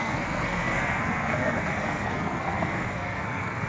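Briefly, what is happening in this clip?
Steady road traffic noise from cars driving along a multi-lane street.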